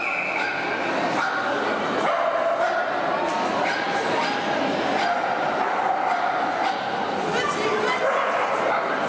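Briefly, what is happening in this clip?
Dogs barking and yipping repeatedly over the chatter of spectators, with the echo of a large indoor hall.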